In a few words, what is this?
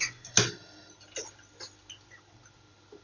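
sewing machine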